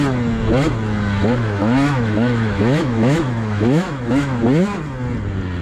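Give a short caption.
KTM 150 XC-W two-stroke single-cylinder dirt bike engine revving up and down constantly with the throttle.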